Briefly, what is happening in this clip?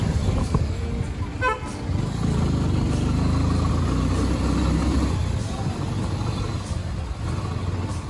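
A road vehicle's engine running steadily while driving, with a horn sounding now and then.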